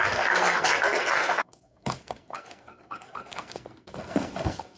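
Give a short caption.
Hands handling a cardboard snack box and tape: rustling, knocks and thunks.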